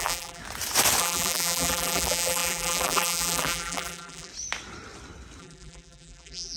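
Footsteps crunching through dry bamboo leaf litter, with sharp snaps of twigs or leaves, stopping about halfway through. After that it is quiet apart from a few faint high chirps.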